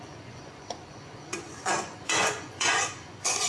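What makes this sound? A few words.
spatula and pan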